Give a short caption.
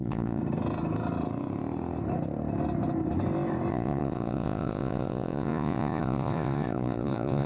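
Dirt bike engine running under way, its revs rising and falling again and again as it is ridden over rough ground.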